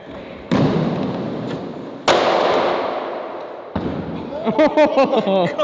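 A skateboarder falling, the board and body slamming onto a concrete floor: two heavy thuds, the second one louder, each followed by a long fading rumble. Laughter breaks out near the end.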